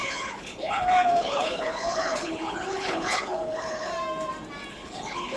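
Children's voices chattering and calling out in high voices.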